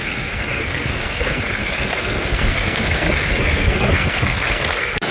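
Mountain bike rolling down a rough dirt trail: steady tyre rumble with scattered rattles and knocks from the bike, growing a little louder as it goes.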